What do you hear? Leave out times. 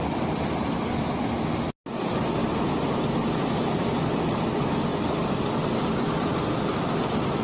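RAM-985 combine harvester running: a loud, steady mechanical drone of its engine and machinery.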